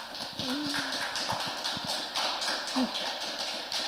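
Audience applauding: a fairly faint, dense patter of many hand claps, with a short voice sound about a second in.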